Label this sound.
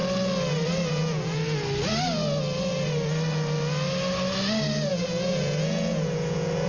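quadcopter drone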